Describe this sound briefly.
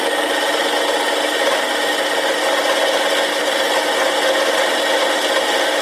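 Drill press driven by a 380 V three-phase induction motor wired in delta on 220 V single phase without a capacitor.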